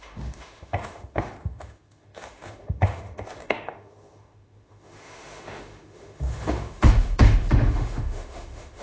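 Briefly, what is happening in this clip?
Paint being worked onto a wooden door panel with a small roller and brush: quick back-and-forth strokes making a steady, rhythmic rubbing.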